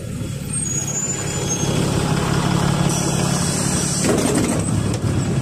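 Six-cylinder Cummins ISBe diesel engine of a NefAZ 5299 city bus running steadily, louder from about half a second in, with a hiss of compressed air about halfway through.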